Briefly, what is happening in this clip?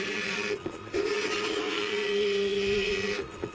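Glass grinder's diamond bit grinding the edge of a glazed china shard: three stretches of a loud, steady whine with gritty scraping as the piece is pressed to the bit, the motor running lighter with small knocks in between.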